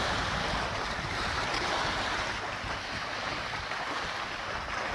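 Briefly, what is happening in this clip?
Wind on the microphone and choppy water washing over a rocky shore, steady throughout.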